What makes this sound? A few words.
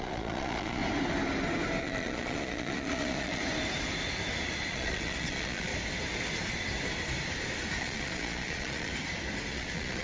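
freight train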